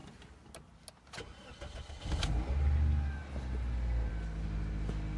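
Pontiac Vibe's 1.8-litre four-cylinder engine cranking and catching about one and a half seconds in, flaring up briefly, then settling into a steady fast idle. A few light clicks come before the start.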